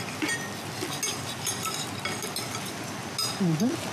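Steel knife and fork clinking and scraping against a ceramic plate while grilled halloumi is cut: a scattered series of light clicks, some with a short high ring. A brief murmur from a voice near the end.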